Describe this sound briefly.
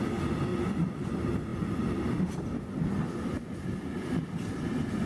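Freight train passing close.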